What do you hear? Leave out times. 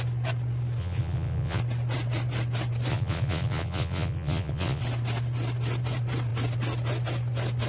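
Steel Will Modus folding knife's M390 blade slicing cardboard, in rapid runs of short, crisp cuts, over a steady low hum.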